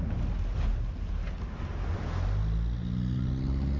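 Surf washing around a boat and its trailer, with wind on the microphone. About two and a half seconds in, the engine of the Toyota 4WD towing the trailer revs up and holds under load as it hauls the boat out of the water.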